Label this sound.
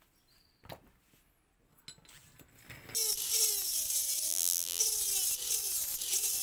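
rotary tool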